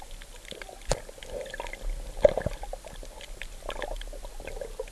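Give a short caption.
Muffled underwater water noise heard through a camera's waterproof housing: gurgling and sloshing with scattered small knocks.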